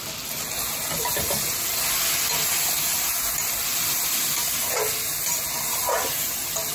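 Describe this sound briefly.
Chicken, onions and spice masala sizzling in hot oil in an aluminium kadhai as they are stirred and fried down.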